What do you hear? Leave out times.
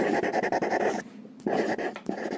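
Pencil scratching on paper in quick, rapid strokes.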